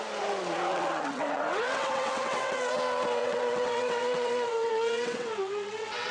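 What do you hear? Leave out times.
Kart cross cars' high-revving motorcycle engines at full throttle, the pitch climbing and dropping with the throttle and gear changes.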